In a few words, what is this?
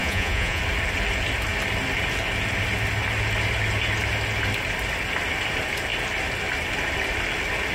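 rain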